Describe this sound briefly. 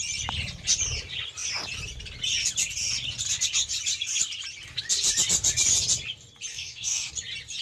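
A flock of budgerigars chattering: a dense, unbroken mass of quick chirps and warbles, with wings fluttering now and then as birds fly in and out.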